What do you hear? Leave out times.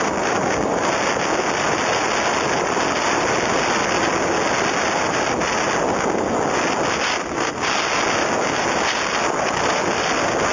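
Steady, loud rush of wind over the onboard camera of an FPV Raptor RC foam glider in flight.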